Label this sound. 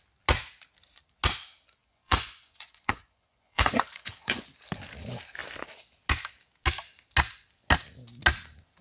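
hatchet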